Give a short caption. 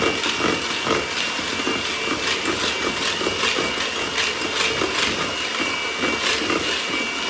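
Electric hand mixer whipping egg whites and sugar into meringue in a plastic bowl: a steady motor whine with irregular ticking and rattling as the beaters knock against the bowl.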